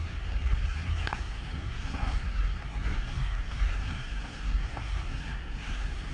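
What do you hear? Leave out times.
Motorboat under way: its engine running with a steady low drone, under the rush of water along the hull and wind on the microphone.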